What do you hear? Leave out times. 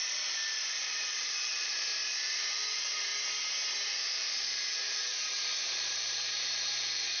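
Angle grinder with a slim cutting disc running continuously, cutting through the steel of a seized Land Rover rear upper suspension arm.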